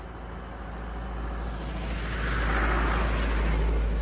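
A motor vehicle passing close by on the road, its sound building to a peak about three to four seconds in and then easing, over a steady low rumble of wind on the microphone.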